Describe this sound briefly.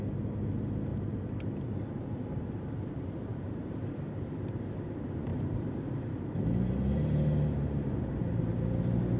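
Car engine and road rumble heard from inside the cabin while driving.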